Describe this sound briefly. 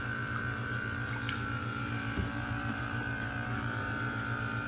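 Steady hum of a pool pond's water pump running, with water flowing beneath it.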